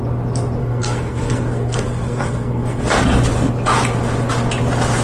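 Close-up eating sounds: chewing and lip smacking with scattered wet clicks, and two louder smacks about three and four seconds in, over a steady low hum.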